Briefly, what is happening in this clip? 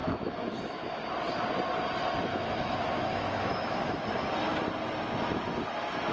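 A Class 66 diesel locomotive's two-stroke V12 engine runs loud and steady as the locomotive moves slowly past, with a thin high whine that climbs slowly in pitch.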